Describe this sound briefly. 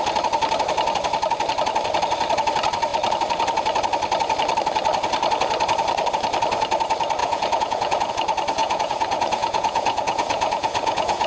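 Ride-on live steam Pacific locomotive on the move, a fast, steady clatter of its wheels and running gear on the miniature track.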